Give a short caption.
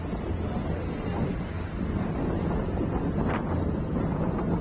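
Engine and road noise of a moving vehicle, heard from on board.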